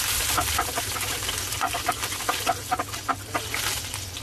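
Sliced onions and a bay leaf frying in hot oil in an aluminium wok: a sizzle that is strongest as they go in and then settles lower. Short sharp pops come every half second or so over the sizzle.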